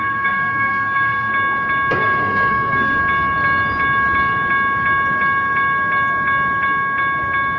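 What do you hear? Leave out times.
General Signals Type 1 railroad crossing bells ringing continuously, over the rumble of a BNSF double-stack freight train's cars rolling through the crossing.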